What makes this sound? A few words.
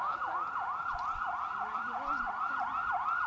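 siren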